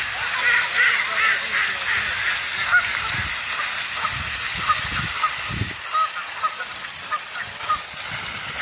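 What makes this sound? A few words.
goose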